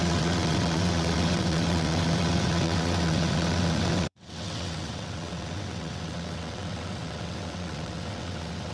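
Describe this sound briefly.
Steady drone of a light aircraft's engine and propeller heard inside the cabin in level flight.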